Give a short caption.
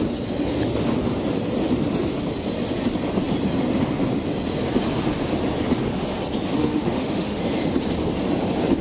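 Intermodal freight train of truck trailers on flatcars rolling past close by: a loud, steady rumble and clatter of steel wheels on the rails. Brief high wheel squeals come and go.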